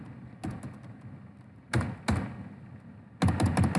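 Computer keyboard keystrokes: a few separate key taps, then a quick run of taps near the end as a password is typed.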